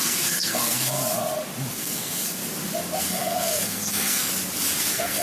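A dove cooing, a phrase of two short notes and a longer one repeated about every two seconds, over the faint rustle of loose straw being scooped and tossed by hand. A single short, high rising chirp about half a second in.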